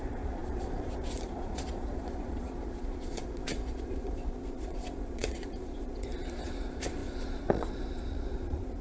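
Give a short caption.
A tarot deck being shuffled by hand: soft scattered taps and rustles of the cards.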